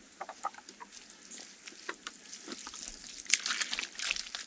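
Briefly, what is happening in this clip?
Wet clay-mud being scooped, packed and smoothed by hand over a bamboo roof: irregular squelches, pats and scrapes, with a few sharper clicks.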